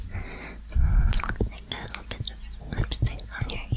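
A woman whispering close to the microphone, with scattered short soft clicks.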